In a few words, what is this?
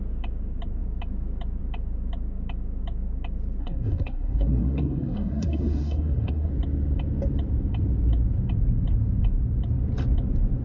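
turn signal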